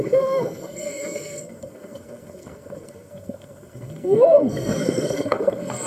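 Underwater recording of a diver's muffled voice through the water: a short voiced sound at the start and one call that rises then falls about four seconds in, over a steady hiss of water noise.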